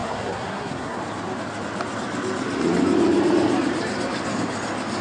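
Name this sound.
traffic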